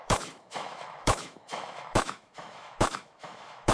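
Semi-automatic pistol fired in a steady string of five shots, a little under a second apart, each with a short echo.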